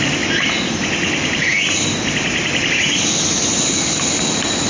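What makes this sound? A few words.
insect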